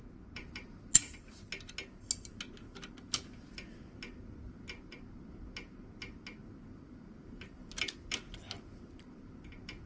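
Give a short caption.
Ratchet wrench clicking as a bolt in the bottom end of an LS1 V8 block is turned. The clicks come irregularly, some singly and some in quick runs, with light metal clinks of the tool against the bolt.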